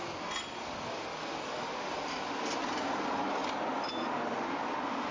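A steady hiss that grows a little louder, typical of a steam locomotive standing with steam up, with a few light clicks over it. A low steady hum comes in near the end.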